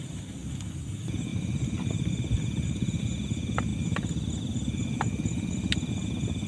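Insects, crickets or similar, chirring steadily in several high tones, one of them a fast pulsing trill. Underneath is a low rushing noise that gets louder about a second in, with a few scattered sharp clicks.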